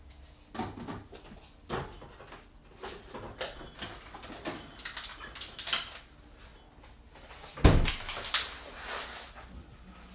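Refrigerator being rummaged through: items knocking and clicking against the shelves and door bins. The refrigerator door thumps shut about seven and a half seconds in, the loudest sound.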